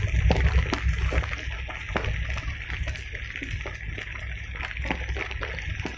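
Steady rain, with scattered sharp ticks and a low rumble of wind on the microphone.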